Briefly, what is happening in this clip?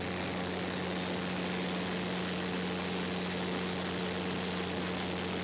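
Steady drone of a small propeller airliner's engines and propellers, heard inside the passenger cabin in flight: a loud, even hum with a strong low tone.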